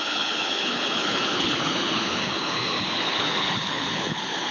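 Dassault Falcon 50's rear-mounted Garrett TFE731 turbofans running at idle, a high whine over a steady rush, the whine beginning to sag in pitch as the engines are shut down.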